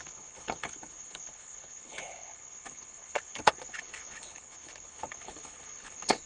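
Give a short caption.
Scattered clicks and light metal knocks as the shifter's stamped-metal bracket plate and plastic clips are worked loose and handled by hand, over a steady high-pitched whine.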